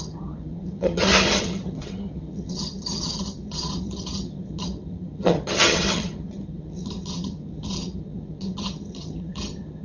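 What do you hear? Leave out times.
Whole roasted coffee beans dropped into a stainless steel dosing cup on a scale, clicking and rattling against the metal a few at a time.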